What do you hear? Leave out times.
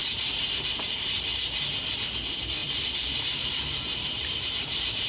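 Nigro pressure cooker with an external locking lid hissing steadily as steam escapes through its pressure valve. The continuous high hiss is the sign that the cooker is up to pressure.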